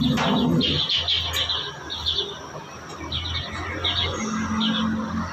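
A flock of small songbirds chirping: short, high chirps in quick little clusters, two or three clusters a second.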